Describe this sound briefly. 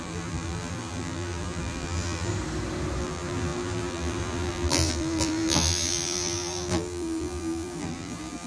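Blow-fill-seal packaging machine running: a steady mechanical hum with a held tone, broken a few times by sharp clicks and short hisses.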